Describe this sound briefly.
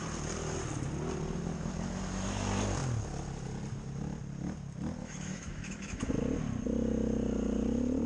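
Dirt bike engine running under load close to the microphone, its pitch rising and falling as the throttle opens and closes.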